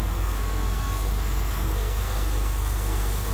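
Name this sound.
ferry engine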